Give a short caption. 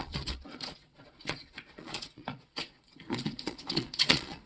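Scissors cutting through packing tape on a cardboard shipping box, with irregular snips, scrapes and knocks as the blades work along the seam and the cardboard flaps are pulled open.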